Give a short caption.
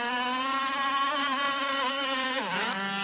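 A two-stroke chainsaw engine in an RC powerboat runs at high speed.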